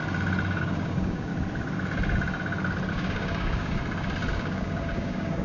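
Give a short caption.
Single-cylinder diesel engine of a two-wheel walking tractor running steadily as it pulls through rice-field mud, with an even, unchanging pitch.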